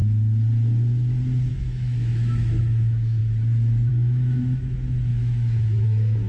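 Car driving along at a steady speed: a loud, steady low drone of engine and road noise.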